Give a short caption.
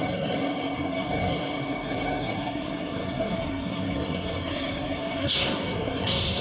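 WAG-7 electric locomotive sounding its horn.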